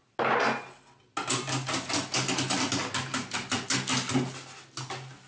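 Wire whisk beating batter in a stainless steel bowl: rapid, dense clicking of the wires against the metal from about one and a half seconds in, preceded by a short noisy sound about half a second in. A steady low hum runs underneath.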